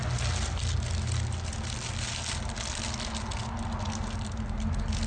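Plastic food-prep glove crinkling and wet squishing as a hand presses pounded shallot, pepper and chili paste from a stone mortar into a split fish. A steady low hum runs underneath.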